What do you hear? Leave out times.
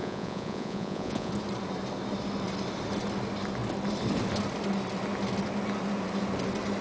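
Steady engine drone and tyre-on-road noise inside a moving vehicle's cab.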